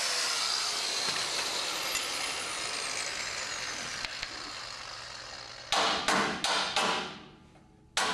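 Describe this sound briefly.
Handheld angle grinder grinding on a steel truck frame in several long runs, its whine falling away each time the trigger is released.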